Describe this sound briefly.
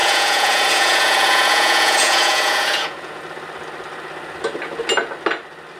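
A bedan cutting a sizing groove into a spinning cherry blank on a wood lathe, bringing it down to a 2-inch diameter.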